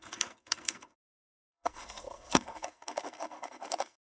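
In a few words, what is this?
typing sound effect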